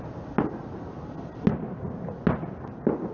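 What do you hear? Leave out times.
Aerial firework shells bursting overhead.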